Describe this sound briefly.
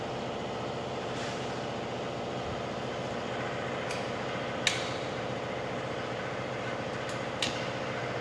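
Acrylic sign-letter forming machine running with a steady, even hum, and a few short sharp knocks as the acrylic sheet and the machine are handled.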